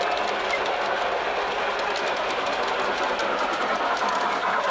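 Model train running past on the track close by: a steady whirring of the locomotive motor and wheels, with fine rapid clicking of wheels over the rail joints.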